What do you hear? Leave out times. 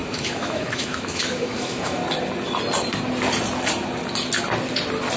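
Close-miked eating sounds: two people chewing and biting into luchi dipped in potato curry, with many irregular wet mouth clicks and smacks. Underneath runs a faint steady hum.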